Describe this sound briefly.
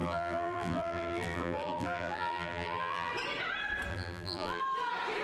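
Basketball being dribbled and bouncing on a gym floor, with many overlapping voices of spectators and players shouting, echoing in a large hall.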